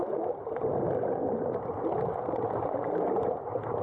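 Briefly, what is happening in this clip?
Steady, muffled water noise picked up underwater by the camera's microphone: a continuous rushing hiss with no distinct events.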